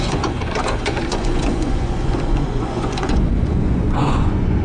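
VCR mechanism clicking and whirring as a play button is pressed and a tape starts to play. A short breathy rush comes near the end.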